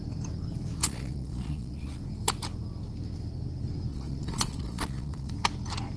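Telescoping ladder being extended, its sections clicking into their locks in several sharp metallic clicks, irregularly spaced about a second apart.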